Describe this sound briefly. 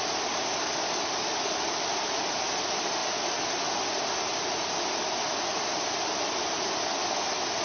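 Multi-tiered waterfall cascading over rock into a shallow, rocky river: the steady, unbroken noise of falling water.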